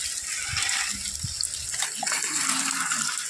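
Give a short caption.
Water gushing and splashing: a steady rushing with scattered light clicks.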